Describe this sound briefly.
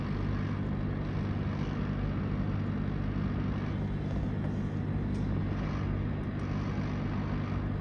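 Steady low hum with an even rushing noise over it, like electrical bench equipment or a fan running, unchanging throughout.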